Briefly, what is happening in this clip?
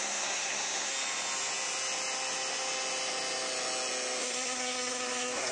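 Electric angle grinder with an abrasive disc cutting through a plastic tail-light housing. The motor's whine sinks and rises in pitch as the disc bites into the plastic and eases off, with a few brief let-ups.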